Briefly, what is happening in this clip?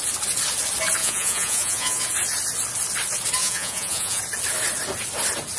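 Water jet from a hose nozzle spraying onto a car's paint, glass and wheels: a steady hiss and splatter that swells and eases several times as the jet moves over different surfaces.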